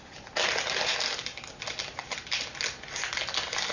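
A small clear plastic parts bag crinkling and crackling in the hands, with a dense run of sharp crackles starting about half a second in, as a new reel bearing is taken out of it.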